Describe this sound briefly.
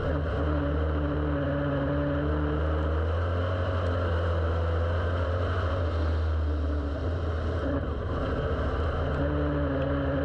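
Dirt-track race car engine heard loud from inside the cockpit at racing speed, its pitch rising and falling over and over as the driver accelerates and lifts around the track.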